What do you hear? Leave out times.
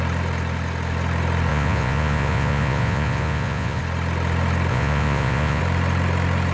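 Heavy engine idling steadily.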